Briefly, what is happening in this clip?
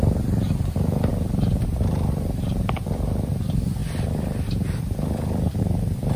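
Sleeping kitten purring while its head is stroked.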